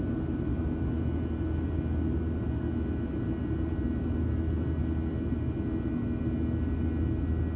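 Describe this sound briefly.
Boeing 737-800's CFM56 jet engines heard from inside the passenger cabin: a steady drone with several steady whining tones over a low rumble, holding constant throughout.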